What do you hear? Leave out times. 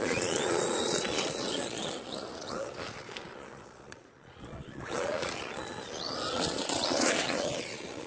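Electric RC truck driving over gravel: its motor whines, gliding up and down in pitch as the throttle is worked, over the crunch of tyres on loose stones. The sound swells and fades in waves as the truck speeds up and slows down.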